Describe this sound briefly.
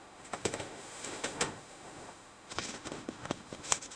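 Scattered sharp clicks and light knocks of objects handled at a desk, in a small room.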